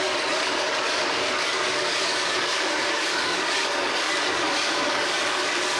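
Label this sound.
steam train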